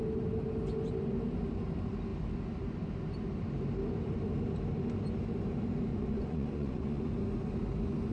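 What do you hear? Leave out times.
Boeing 737-300's CFM56 jet engines heard from inside the cabin during a rolling takeoff.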